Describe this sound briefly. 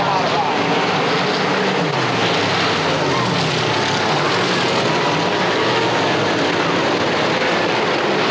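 Several dirt late model race cars' V8 engines running hard in a steady din, their pitch rising and falling as the cars pass through the turns.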